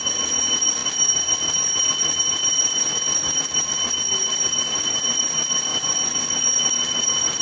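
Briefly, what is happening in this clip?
Altar bell ringing with a steady, high, sustained tone, marking the elevation at the consecration of the Mass.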